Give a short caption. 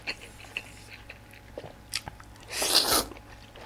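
Close-miked eating of instant ramyeon.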